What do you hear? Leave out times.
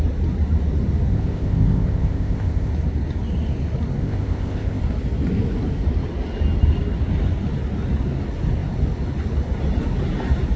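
Steady low rumble of high-speed catamaran ferry engines and churning water.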